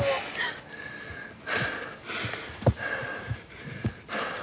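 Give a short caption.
Heavy breathing and gasps during a scuffle, with a few dull thumps.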